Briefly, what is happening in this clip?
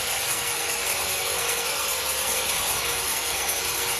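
Sawmill saw cutting through wood: a steady, noisy run with a faint hum underneath.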